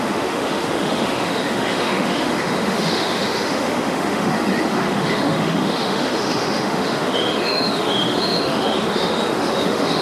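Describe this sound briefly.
Small birds chirping and twittering on and off throughout, over a steady hiss of outdoor background noise.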